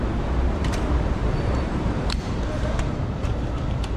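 Steady low rumble of a vehicle inspection hall, with a few sharp clicks or knocks, the loudest a little past the middle.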